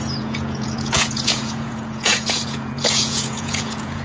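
Hand cultivator's tines digging into rocky soil around a blackberry root ball: a handful of short scrapes and cracks, the strongest about a second and about two seconds in, over a faint steady hum.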